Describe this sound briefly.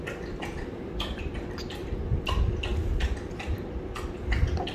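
A baby gumming and sucking on a slippery mango seed with flesh on it: a run of small, irregular wet clicks and smacks.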